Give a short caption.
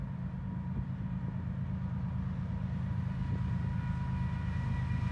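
Diesel freight locomotives approaching, a low engine rumble growing steadily louder, with a faint steady high tone above it.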